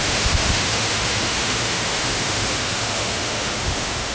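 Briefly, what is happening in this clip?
Steady outdoor hiss.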